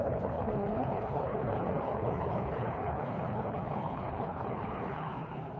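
A passing road vehicle: steady tyre and engine noise that swells early on and slowly fades away.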